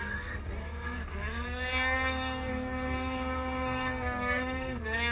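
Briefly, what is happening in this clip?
Snowmobile engine running up close, its pitch dropping and climbing back several times as the throttle is eased off and reapplied.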